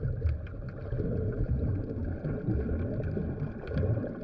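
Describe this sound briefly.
Muffled water sloshing and gurgling picked up by a camera held underwater, an uneven low rumble with soft thumps and a few faint clicks.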